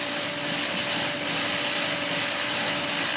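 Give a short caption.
FEIND WSF 800 truck-mounted root-barrier trencher at work: its side milling wheel cuts a narrow slot in the soil as the truck creeps forward. It runs steadily, an even hum under a constant noise, with no change in pace.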